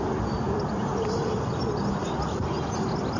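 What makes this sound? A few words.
fish splash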